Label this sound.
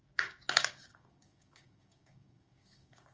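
candy wrapper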